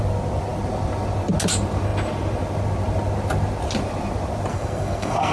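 Several sharp clicks from switches and relays in the car's cabin with the ignition on, the loudest about one and a half seconds in, over a steady low electrical hum.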